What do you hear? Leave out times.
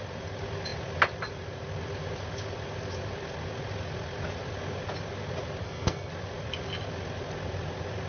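A steady low hum with scattered faint pops and clicks, as a wok of tomato broth simmers.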